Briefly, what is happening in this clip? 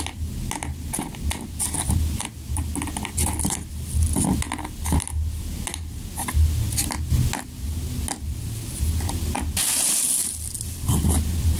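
Small, hard firework stars dropped one by one into paper shell hemispheres, each landing with a sharp click in an irregular run of dozens of clicks, with now and then a brief rustle of paper.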